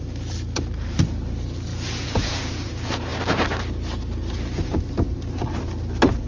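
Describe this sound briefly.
Scattered clicks, knocks and short rustling scrapes of a BMW E90's factory stereo unit being worked out of its dashboard slot, its casing knocking against the plastic trim, over a steady low hum.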